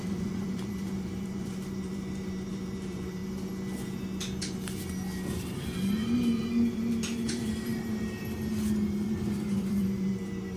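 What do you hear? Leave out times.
MAN Lion's City bus's D0836 six-cylinder diesel idling: a steady low hum whose pitch shifts up and down a few times.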